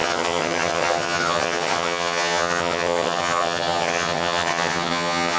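Monster truck engine revving hard, its pitch swelling up and dropping back several times, then holding steady near the end.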